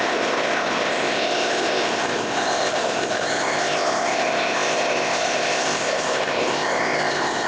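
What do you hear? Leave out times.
Hand-held propane torch burning steadily with a constant hiss of the flame. The flame is being played over a carved wooden bear to singe off the wood fuzz.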